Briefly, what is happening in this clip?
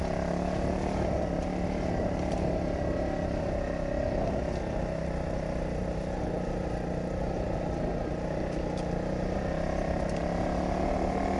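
Pit bike's single-cylinder four-stroke engine running under way, its revs wavering and climbing.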